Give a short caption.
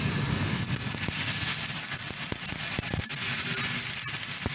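Stick-welding arc crackling and hissing, with scattered sharp pops of spatter.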